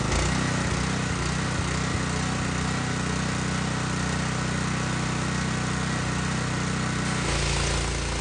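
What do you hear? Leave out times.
Gas pressure washer's small engine running steadily, now on a newly replaced carburetor, with the wand spraying water onto concrete.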